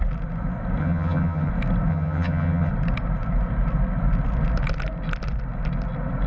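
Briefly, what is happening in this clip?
Steady wind rush and road rumble on a bicycle-mounted camera's microphone while riding along at speed.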